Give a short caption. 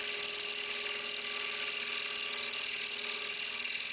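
Excalibur scroll saw running and cutting through a thin wooden blank: a steady motor hum under the rapid up-and-down sawing of the blade.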